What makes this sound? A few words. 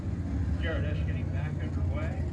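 race car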